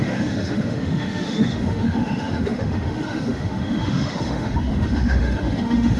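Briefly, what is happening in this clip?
Double-stack intermodal well cars rolling past on steel rails: a steady rumble and clatter of wheels on track, with brief, scattered high-pitched wheel squeals over it.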